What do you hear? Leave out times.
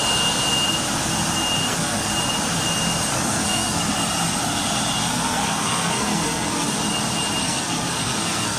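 Vertical insulating-glass washing machine running: a steady rushing noise over a low hum.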